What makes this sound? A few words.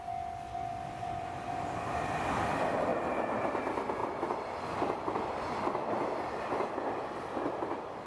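freight train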